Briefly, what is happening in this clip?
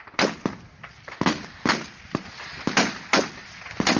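Rifle fire from many shooters along a firing line.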